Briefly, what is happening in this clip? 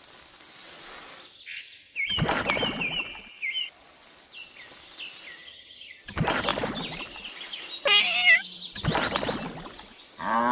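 Bird chirps and warbling trills, mixed with a few short splashing bursts of water poured from a small toy bucket.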